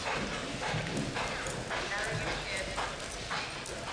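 Hoofbeats of a loping horse on soft arena dirt, a short thud about every half second.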